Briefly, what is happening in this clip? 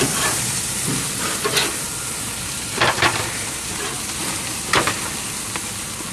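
Burgers and sausages sizzling over open flames on a barrel grill, a steady hiss, with a few short clinks of a metal spatula against the grate.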